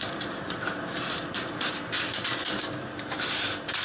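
Irregular soft crackling and clicking of a hand patting and pressing buttered Oreo cookie crumbs down onto aluminium foil in a pan.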